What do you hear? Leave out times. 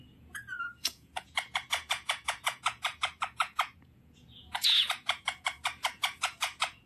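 Green parakeet calling.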